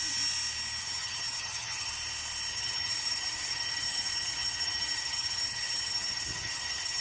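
Cordless drill clamped in a wooden frame, running steadily with an even high-pitched whine.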